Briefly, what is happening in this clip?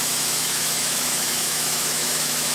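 Harbor Freight band saw mill running: its small gasoline engine drones steadily while the band blade saws lengthwise through an old barn beam.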